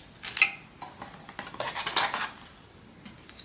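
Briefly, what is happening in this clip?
Blind-box packaging handled and opened by hand: plastic wrapping crinkling and crunching in spells.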